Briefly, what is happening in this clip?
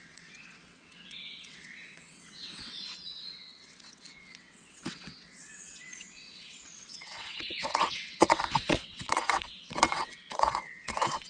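Small birds chirping and singing.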